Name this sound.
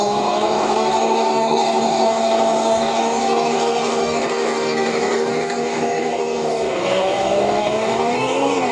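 RC model truck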